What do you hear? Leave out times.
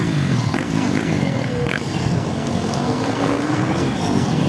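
Motocross dirt bike engines revving and changing pitch as the riders race round the track.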